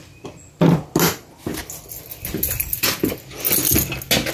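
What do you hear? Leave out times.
Scattered light clicks and knocks as tools and hard objects are moved about on garage shelves.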